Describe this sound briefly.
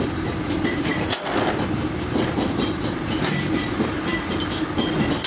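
Metal brake shoes clinking and clattering as they are handled and slid onto a rod, over a steady machine hum.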